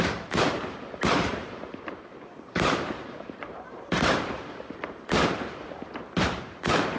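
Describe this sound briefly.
Fireworks going off.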